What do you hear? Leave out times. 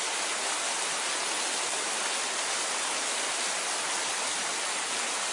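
Steady rain, an even hiss that holds at one level throughout.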